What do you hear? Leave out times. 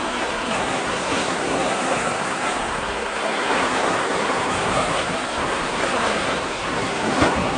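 Sea waves washing and foaming over rocks at the water's edge.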